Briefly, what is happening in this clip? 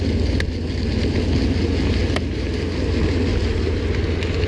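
Steady running noise of a car moving along a wet road: engine and tyre hiss with a low wind rumble on the microphone, and a few faint clicks.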